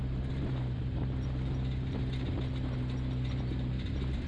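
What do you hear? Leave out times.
Engine of a side-by-side off-road vehicle running under way on a dirt trail, its pitch stepping up and down with the throttle.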